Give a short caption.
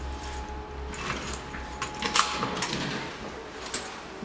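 A bunch of keys jangling and clicking against a door lock as a key is fitted into the deadbolt and turned, with sharp metallic clicks and jingles throughout.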